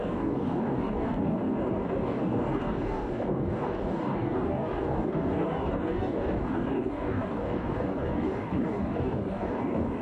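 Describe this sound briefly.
CAF FE-07 steel-wheeled metro train running at speed, heard from inside the driver's cab: a steady, loud rumble of wheels on rail, with a faint steady tone under it and a few light clicks.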